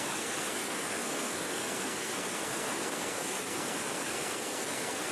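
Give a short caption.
Floodwater rushing in a steady, loud, unbroken roar of water noise.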